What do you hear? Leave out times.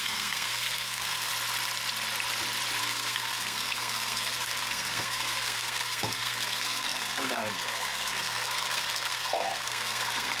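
Goat meat browning with onion and garlic in a pot, sizzling steadily, with a few faint knocks along the way.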